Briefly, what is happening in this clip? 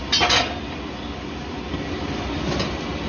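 Stainless steel mixing bowl clanking and clinking as it is handled and moved.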